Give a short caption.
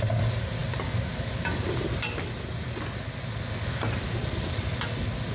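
Diced pumpkin and carrots frying in butter in a pot with a steady sizzle, as a wooden spoon stirs them, knocking against the pot now and then.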